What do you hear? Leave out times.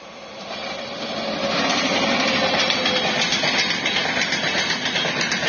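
Express passenger train hauled by a WAP-7 electric locomotive passing close at speed: the rush and clatter of coach wheels on the rails.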